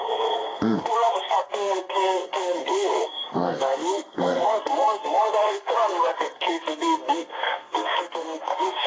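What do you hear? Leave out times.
Continuous talking heard through a thin, narrow-band line that sounds like a phone or radio.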